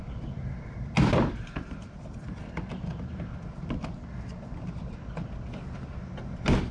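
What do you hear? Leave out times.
Plastic trim tools prying at stuck push clips in a car's plastic inner fender liner: small scraping clicks.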